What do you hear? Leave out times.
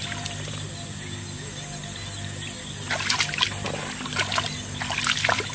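Water splashing, sloshing and dripping in a shallow muddy pool as a person wades and works the mud by hand.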